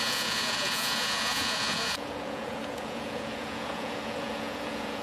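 Hydraulic rescue-tool power unit running with a steady high whine, which cuts off abruptly a little under two seconds in. A quieter, lower steady hum follows.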